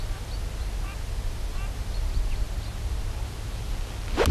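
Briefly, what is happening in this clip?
A golf iron striking the ball on a full fairway shot.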